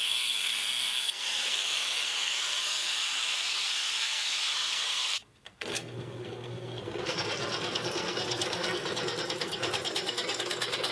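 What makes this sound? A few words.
angle grinder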